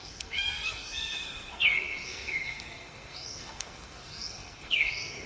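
Repeated short, high-pitched animal chirps and squeals, several with a sharp downward slide. The two loudest come about one and a half seconds in and again about four and a half seconds in.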